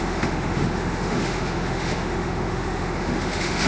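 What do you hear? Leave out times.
Fishing boat's engine running steadily with a low hum, under the swish and scattered clicks of a gillnet running out over the rail.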